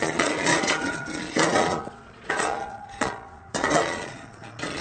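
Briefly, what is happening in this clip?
A chair dragged over a patio in repeated strokes, its legs juddering and scraping in sputtering bursts that sound like diarrhea.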